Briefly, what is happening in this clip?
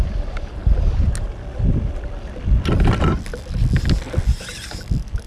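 Wind buffeting the microphone in uneven low gusts.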